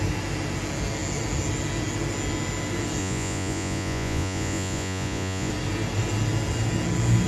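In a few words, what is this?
tattoo machine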